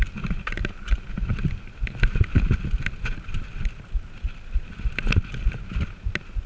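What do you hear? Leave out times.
Mountain bike ridden fast down a dirt singletrack: a steady low rumble of tyres and air on the mic, with frequent sharp rattles and knocks as the bike bounces over bumps and roots.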